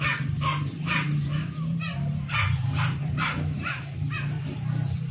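A dog barking repeatedly in short, quick barks, about two to three a second, fading near the end, over a steady low hum.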